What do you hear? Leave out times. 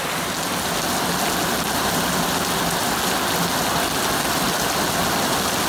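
Heavy rain falling steadily, an even hiss.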